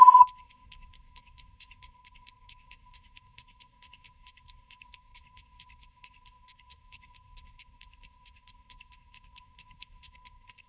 Clockwork Timer 01
Clockwork mechanism ticking type 1. Unedited sound.
bomb, clock, clockwork, escapement, machine, mechanism, tic, tick, ticking, time, timepiece, timer, watch